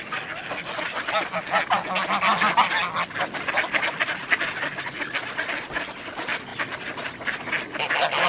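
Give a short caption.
A large flock of mallard ducks and domestic geese calling all at once in a continuous clamour of quacks and honks, swelling into louder bursts several times.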